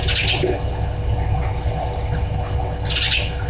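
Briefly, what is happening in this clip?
Night insects trilling in a steady, fast pulse.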